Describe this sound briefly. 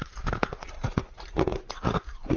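Hard ice chunks being bitten and chewed right at a clip-on microphone: dense, continuous crunching and crackling as the ice breaks between the teeth.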